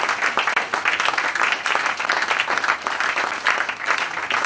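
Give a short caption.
Audience applauding.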